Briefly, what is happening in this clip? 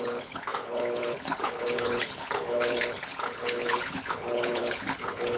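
Electrolux Premium Care LWI13 washing machine agitating a load.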